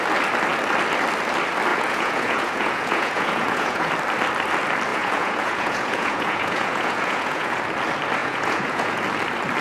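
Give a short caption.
Sustained applause from many people clapping.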